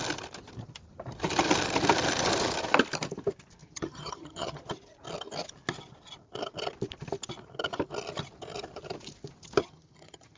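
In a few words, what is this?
scissors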